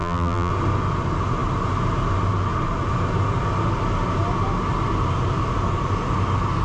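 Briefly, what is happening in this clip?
Steady rush of air streaming over the canopy of a DG303 sailplane in flight, heard from inside the cockpit, loud and unchanging.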